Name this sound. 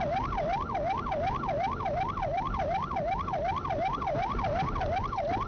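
siren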